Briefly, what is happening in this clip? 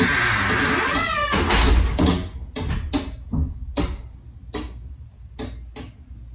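Scuffling and rustling with a few bending squeaks.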